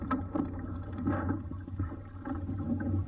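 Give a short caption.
Vareo sailing dinghy moving through the water: steady rush and slap of water along the hull, with wind buffeting the boat-mounted microphone.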